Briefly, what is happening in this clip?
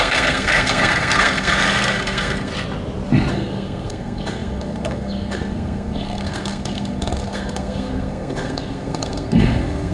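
Metal hand tools on the oil filter of a Honda NC700X engine as the filter is wrenched loose.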